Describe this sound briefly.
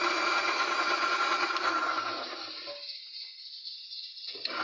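Electric blender running at speed, beating eggs and sugar for cake batter.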